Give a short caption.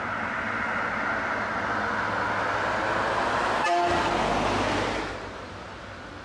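Ferkeltaxi railbus (DR class 772) diesel engine running up under throttle as the railcar pulls away.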